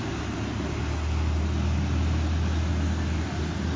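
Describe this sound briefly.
Wind and churning, splashing water as big sport fishing boats plow through rough inlet chop.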